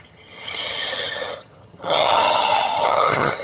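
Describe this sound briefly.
A man's breathing close to the microphone.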